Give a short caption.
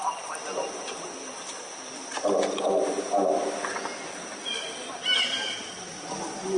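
Indistinct people's voices talking on and off, too faint to make out words, over a steady high-pitched tone in the background.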